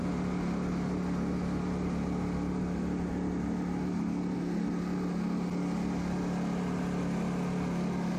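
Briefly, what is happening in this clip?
Engine of a karakat, a homemade all-terrain vehicle, running steadily at cruising speed as it drives along a dirt track, heard from on board.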